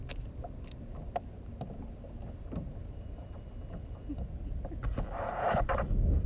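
Water lapping against a plastic kayak hull over a steady low rumble of wind on the microphone, with scattered light clicks and a louder rush with a sharp knock about five and a half seconds in.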